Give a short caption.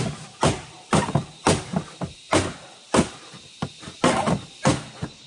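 Axe chopping wood.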